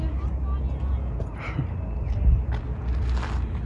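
Uneven low rumble of wind on a phone microphone in the open, with a few faint short sounds over it.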